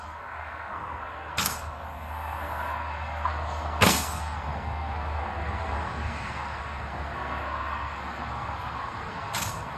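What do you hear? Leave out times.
Sharp knocks and clacks from a slanted board training obstacle as a dog works on it, about seven in all, irregularly spaced.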